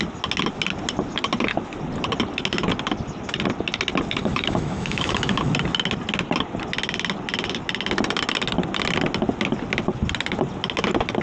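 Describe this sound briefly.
Wooden-handled carving gouges clicking and clattering as they are picked up and laid down on a carved wooden panel, in many quick sharp knocks.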